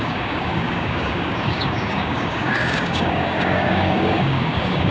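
Steady rushing noise of the river and wind, with a short bird call about halfway through.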